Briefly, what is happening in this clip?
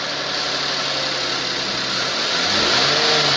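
2008 Ford Edge's 3.5-litre V6 fires up and idles.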